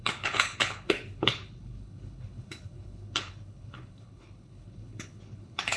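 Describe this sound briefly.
Sharp clicks of a hand tool working the chair's bracket screws as they are tightened.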